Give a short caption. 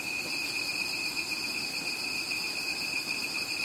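Steady high-pitched insect trill that runs on without a break.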